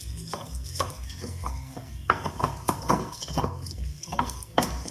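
Volcanic-stone molcajete and pestle crushing and grinding roasted tomatoes, serrano chiles, garlic and onion into salsa: stone knocking and scraping against the bowl through the wet, juicy mash, in irregular strokes about two to three a second.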